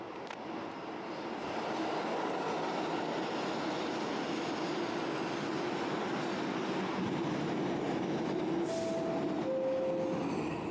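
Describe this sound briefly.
R62A subway car running in the tunnel: a loud rumble and clatter of wheels on rail that swells.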